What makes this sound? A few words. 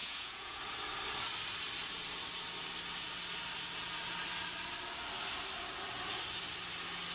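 plasma cutter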